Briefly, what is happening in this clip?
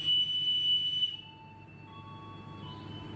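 Passenger train at a station.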